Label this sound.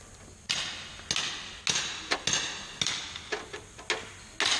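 hammer and chisel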